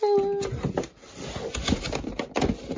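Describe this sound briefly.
Cardboard box and packaging being handled while the kit is pulled out: irregular rustling, scraping and small knocks.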